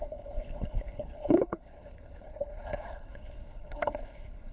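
Muffled water sloshing and gurgling around a waterproof action camera's housing as it is dipped at the surface, under a steady hum. A sharp knock comes about one and a half seconds in, the loudest moment, and a smaller one at about four seconds.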